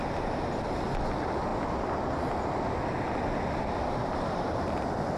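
Shallow river rushing over rocks and stones: a steady rush of running water, with a low wind rumble on the microphone.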